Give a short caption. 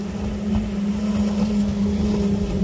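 A powerboat with five outboard engines running as it approaches, a steady engine drone that grows louder as it nears.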